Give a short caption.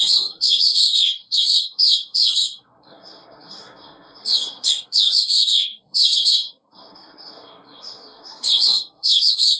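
A caged white-eye singing.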